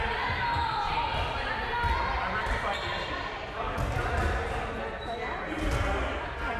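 Rubber dodgeballs bouncing and thudding on a wooden gym floor at irregular intervals, over the overlapping chatter of players in the gymnasium.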